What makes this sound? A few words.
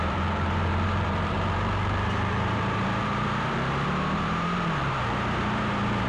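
motorcycle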